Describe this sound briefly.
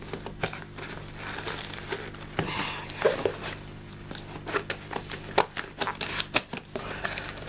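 A taped cardboard box being opened by hand: packing tape peeled and torn off and the cardboard flaps pulled open, making many irregular crackles, crinkles and tearing sounds.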